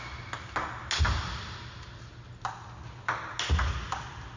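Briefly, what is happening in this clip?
Table tennis ball clicking off racket and table in a multiball drill: a run of short, sharp ball clicks.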